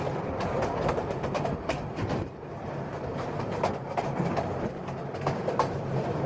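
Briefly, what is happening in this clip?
Small narrow-gauge train running along its track, heard from an open car: wheels clicking and knocking over the rail joints over the steady low drone of its diesel locomotive.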